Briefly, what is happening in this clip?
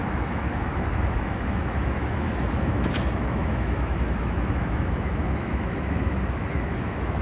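Steady outdoor background noise with a deep rumble.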